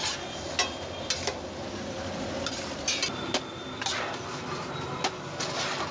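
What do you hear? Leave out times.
Steel compartment plates scraping and clanking against a large flat tawa griddle as a heap of pulao rice is scooped up, tossed and dropped back down.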